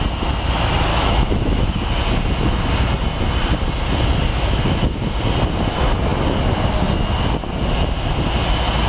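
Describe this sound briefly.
A steady, loud, low drone of the diesel engines and pumps at a working hydraulic fracturing (fracking) site.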